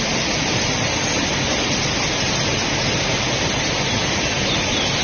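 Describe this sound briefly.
Shallow stream running over rounded stones, a steady even rush of water with a few faint, brief high chirps now and then.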